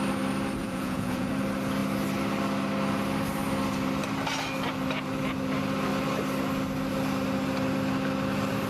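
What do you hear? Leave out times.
Scrap-handling machine with a lifting electromagnet running steadily: a loud, even drone of engine and hydraulics, with a few clanks of scrap metal as the magnet carries its load.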